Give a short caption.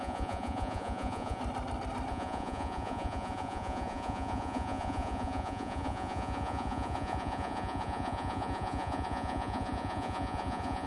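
Kubota RT140 walk-behind tractor's single-cylinder diesel engine running steadily with an even beat of firing strokes, under load pulling a plough through dry soil.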